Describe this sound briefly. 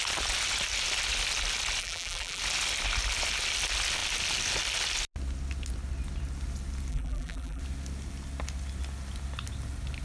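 Snakehead fish pieces deep-frying in hot oil: a dense, steady sizzle.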